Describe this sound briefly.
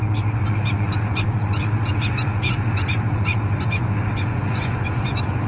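Distant diesel locomotive hauling a train.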